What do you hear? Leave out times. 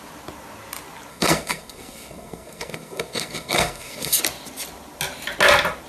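A plastic-wrapped cardboard box being handled and turned over on a table, with scattered sharp clicks and knocks and soft plastic rustling between them.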